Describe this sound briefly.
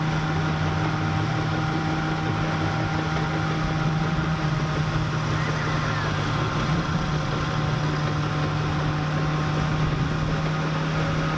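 Allis-Chalmers crawler tractor's engine running at a steady, even speed under load as it drags a pulling sled slowly down the track.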